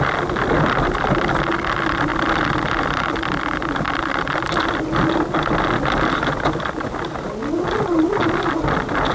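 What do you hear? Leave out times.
Small electric car driving on a snowy road, heard from inside the cabin: a steady high-pitched whine with squealing tones.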